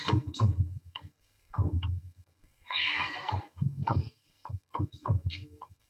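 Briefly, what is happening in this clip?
A woman's audible breathing during a slow Pilates spine-flexion exercise.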